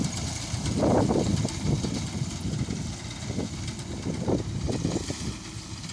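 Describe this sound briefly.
Tractor engine running steadily as its front-mounted reaper cuts wheat, overlaid by irregular crackling rustles of dry wheat straw being gathered and lifted by hand close by.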